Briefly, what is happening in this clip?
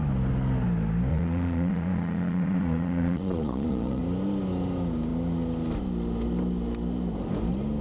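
Can-Am Maverick side-by-side's engine pulling under short, repeated bursts of throttle, its pitch rising and falling over and over.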